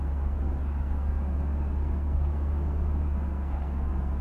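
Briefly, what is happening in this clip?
Car driving on a road.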